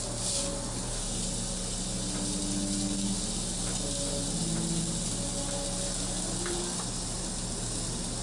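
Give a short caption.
Beef steak sizzling as it cooks.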